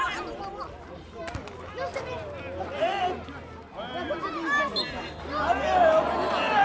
Rue Jean Macé, Bergerac, France - Listening to Bergerac FC v Andrezieux from behind the dugout
Listening to Bergerac FC v Andrezieux in the CFA National 2 from the gravel path behind the dugout. I made this recording with my Tascam DR-40.
18 August 2018